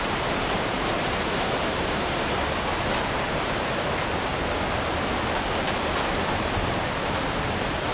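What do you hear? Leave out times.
Cloudburst: heavy rain pouring down as a dense, steady hiss.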